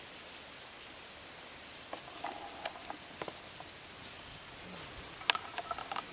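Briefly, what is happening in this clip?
Steady high-pitched insect chorus with a fine, even pulsing.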